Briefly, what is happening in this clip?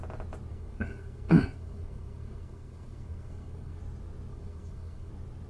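A steady low hum.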